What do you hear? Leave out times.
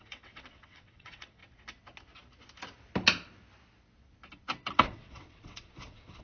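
Handling noises from reinstalling a microwave's control circuit board: irregular clicks, knocks and scraping of the board, its sheet-metal bracket and a screwdriver.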